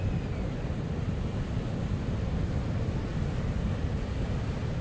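Pacific Ocean surf washing in steadily on a sandy beach, with wind buffeting the microphone and filling the low end.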